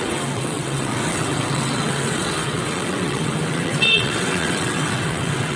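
Steady street traffic noise, with a brief, high-pitched ringing about four seconds in.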